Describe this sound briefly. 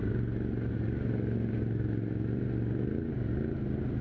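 Yamaha Grizzly 700 ATV's single-cylinder engine running under way, its note rising and falling with the throttle.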